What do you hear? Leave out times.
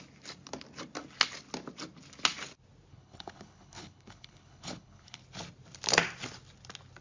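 Slime squished and pressed by hand.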